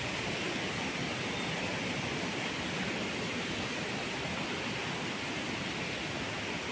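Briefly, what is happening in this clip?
Steady rushing of river water, an even hiss that does not change in level.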